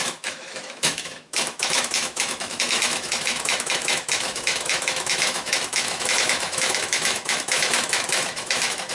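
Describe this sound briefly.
1970 Olivetti Studio 45 manual portable typewriter being typed on at a quick, steady pace: a dense run of key strikes.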